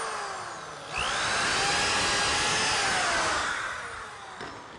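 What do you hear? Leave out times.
Power drill boring pilot holes into a wooden board, its motor whine sliding in pitch as the bit loads and frees.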